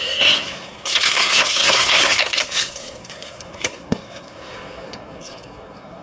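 Crunching footsteps on frozen, snow-dusted leaf litter for about two seconds, then two sharp clicks close together, then quiet ground noise.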